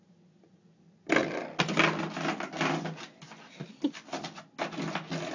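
Coiled-spring door stopper knocked by a dog, twanging and rattling over and over in bursts, starting suddenly about a second in.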